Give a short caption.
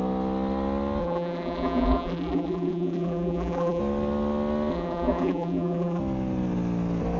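Aprilia Tuono V4 1100's V4 engine under way, its revs rising again and again and dropping sharply between rises as the bike accelerates through the bends.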